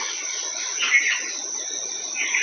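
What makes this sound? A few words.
birds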